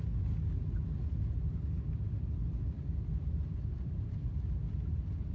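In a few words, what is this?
airliner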